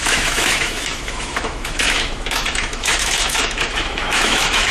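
Hands unwrapping a small package: irregular crinkling and rustling of white packaging wrap, with many small crackles.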